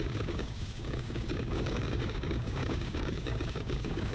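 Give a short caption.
Steady wind rumble on the microphone while riding a Trek Powerfly 4 electric mountain bike downhill, with frequent knocks and rattles from the bike over rough ground.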